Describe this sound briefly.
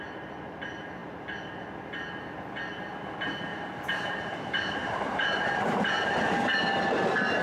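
NJ Transit push-pull train, a Multilevel cab car leading and an ALP-46A electric locomotive pushing at the rear, approaching and passing at speed.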